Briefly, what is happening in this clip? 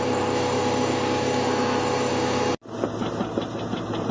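Heavy diesel earth-moving machinery running, heard from the operator's seat.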